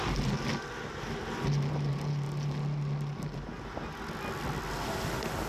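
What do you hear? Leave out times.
Steady rush of wind and road noise on a road bike's camera at 40 to 50 km/h in a racing bunch.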